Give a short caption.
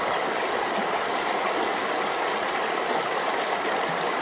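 Mountain river water flowing with a steady rush.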